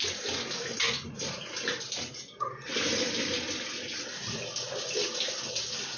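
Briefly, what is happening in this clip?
Handheld shower spraying water, rinsing a wet golden retriever's face and muzzle.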